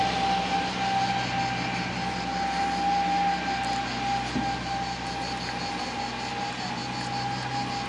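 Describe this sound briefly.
Loud chorus of cicadas shrilling, a steady, dense buzz with a fine rapid pulse, over a low steady hum.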